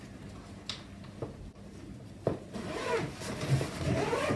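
A zipper on a stroller bassinet's storm cover is pulled along to fasten the cover onto the top of the carrycot. A few light clicks come first, then a longer rasping run of the zipper over the second half.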